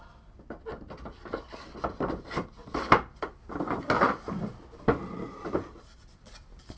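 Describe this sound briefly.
Quarter-inch laser-cut wooden shelf panels being slid together by their slots and pressed into place: bursts of wooden clicks, taps and scraping, with quiet pauses between.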